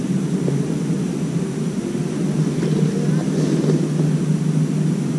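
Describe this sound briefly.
Bow-mounted electric trolling motor humming steadily.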